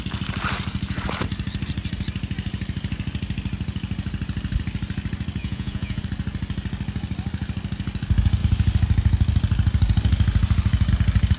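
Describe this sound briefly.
An engine running steadily with a low, even rumble.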